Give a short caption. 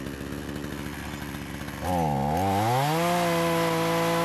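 Chainsaw revved in repeated short bursts.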